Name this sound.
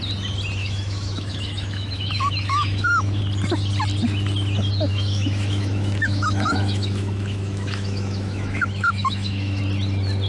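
puppy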